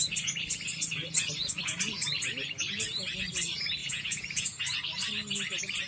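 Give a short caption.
Dense, continuous chirping and twittering of small songbirds, a recorded lure call played from a phone to draw birds onto lime sticks.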